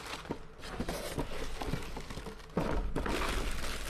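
Packaging being handled in a cardboard box: rustling with scattered knocks, and a sharper knock a little under three seconds in.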